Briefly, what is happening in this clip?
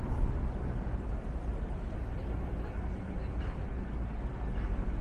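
Street traffic ambience: steady noise of city buses and cars driving past, with faint voices of passers-by.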